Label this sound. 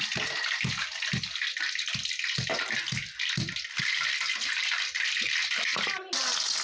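grinding stone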